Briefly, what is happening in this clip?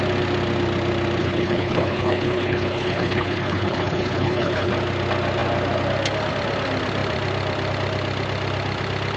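A 1948 Ford 8N tractor's four-cylinder engine runs steadily under load, driving a PTO-powered finish mower while mowing in third gear.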